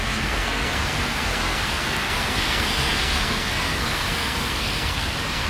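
Steady rushing noise, even and unbroken, with a low rumble under it and no distinct events.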